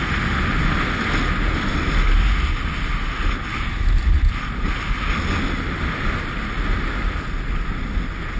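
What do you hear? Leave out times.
Skis sliding and hissing over snow on a downhill run, with wind rushing and rumbling on the camera microphone.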